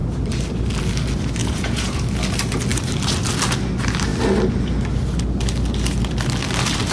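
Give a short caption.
Paper wrapper of a sterile glove packet crinkling and rustling as it is opened, unfolded and handled.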